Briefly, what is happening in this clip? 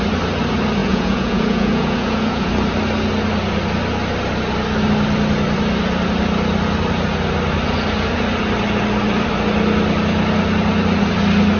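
A 1997 Daihatsu Hijet S110P kei truck's small three-cylinder engine idling steadily.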